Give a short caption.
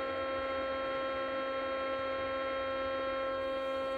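Shortwave financial-trading data signal on 16.070 MHz received in AM on a Yaesu FTdx10 transceiver: a steady chord of many fixed tones over a faint hiss, unchanging throughout.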